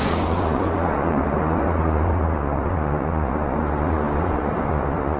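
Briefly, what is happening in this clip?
Rushing whitewater of a river rapid heard from an open canoe running it, a steady hiss over a low rumble.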